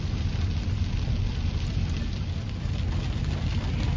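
A car driving on a wet road in heavy rain, heard from inside the cabin: a steady low rumble of engine and tyres.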